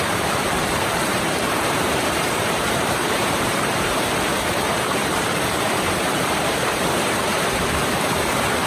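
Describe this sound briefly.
Shallow, rocky river rushing through small rapids over boulders: a steady, even rush of water.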